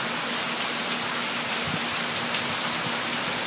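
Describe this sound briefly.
Steady rain falling, heard from under a covered patio roof: an even hiss with no letup.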